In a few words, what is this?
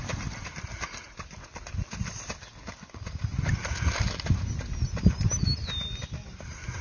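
horse hooves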